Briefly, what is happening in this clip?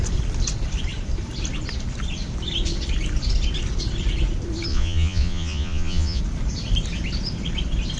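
Birds chirping in short high calls. After a sudden cut, hanging bamboo wind chimes knock together in rapid, irregular clacks, with a hollow ringing tone.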